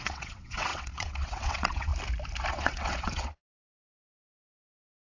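Water sloshing and splashing in a rapid irregular run of small splashes, cutting off abruptly about three and a half seconds in, followed by silence.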